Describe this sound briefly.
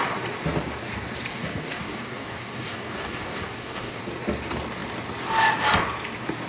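Steady hiss of rain during a thunderstorm, with scattered light taps and clicks.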